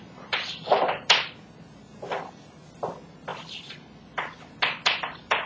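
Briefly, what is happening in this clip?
Chalk strokes tapping on a chalkboard as words are written.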